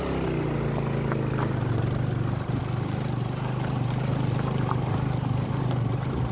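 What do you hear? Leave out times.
Motorcycle engine running steadily while riding, with wind and road noise.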